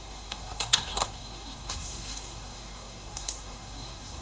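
A few faint computer keyboard and mouse clicks: a cluster of three about a second in, and two more near the end.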